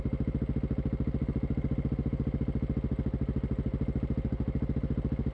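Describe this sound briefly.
Single-cylinder enduro motorcycle engine running at a steady speed.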